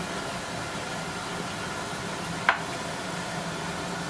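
Steady hiss of a pot of tomato and yogurt masala cooking under a glass lid on a gas stove at full flame, with one sharp click a little past halfway.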